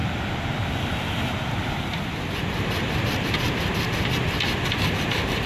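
Steady rush of flowing river water, with a few faint knocks and rubs of bamboo being handled from about two seconds in.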